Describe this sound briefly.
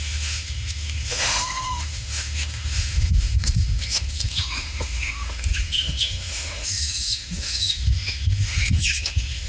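Outdoor ambience with scattered short, faint chirps and squeaks and a few light clicks, over a steady low rumble.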